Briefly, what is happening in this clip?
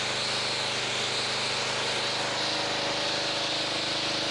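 Pressure washer running steadily, its spray gun jetting water onto a car's paint to rinse off soap foam, with a continuous hiss of spray over the machine's steady hum.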